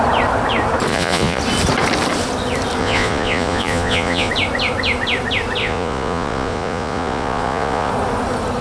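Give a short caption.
Steady buzzing of a honey bee colony around an opened nuc and hive.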